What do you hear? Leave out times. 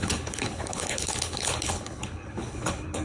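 Seal strip being torn off an iPhone box, with packaging crinkling in the hands.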